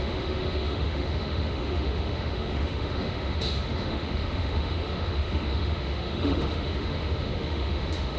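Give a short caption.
Electric commuter train running along the line, heard from inside the front car.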